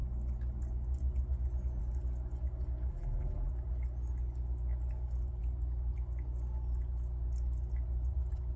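Prairie dogs gnawing and chewing peanuts, heard as faint, irregular little crunching clicks over a steady low hum.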